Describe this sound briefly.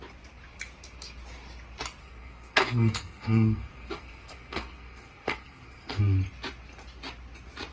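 A person eating a spoonful of rice mixed with squash, cucumber and beet side dishes: small clicks of chewing and of a spoon against a bowl.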